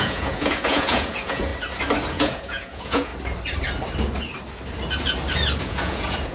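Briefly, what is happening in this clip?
Young male Harzer Roller canaries fluttering their wings in short flurries while they are handled and moved into an aviary, with a few short chirps.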